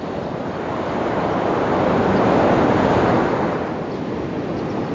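Ocean surf washing on the beach, swelling to a peak about halfway through and then easing off.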